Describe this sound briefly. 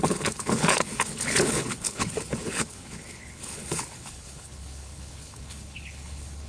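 Irregular scraping, tapping and rustling as a macaque handles an empty plastic jerrycan on dry leaf litter.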